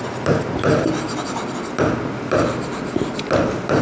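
Pen writing on an interactive whiteboard: a string of short, faint taps and scrapes as letters are written, irregularly spaced, about eight in four seconds.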